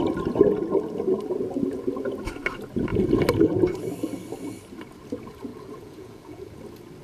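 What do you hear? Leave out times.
Scuba diver breathing through a regulator underwater: a faint hiss on each inhale.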